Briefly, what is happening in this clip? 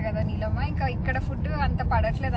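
A woman talking continuously over the steady low rumble of a car cabin on the move.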